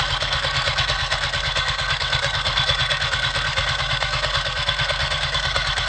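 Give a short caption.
A few sharp clicks and a short burst of cranking.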